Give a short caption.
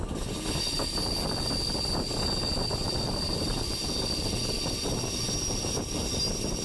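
Bernina Express train running on its rails with its wheels squealing, a steady high squeal over the rumble of the moving train.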